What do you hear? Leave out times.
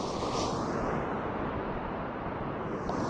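Whitewater rapids rushing around a kayak: a steady noise of churning water.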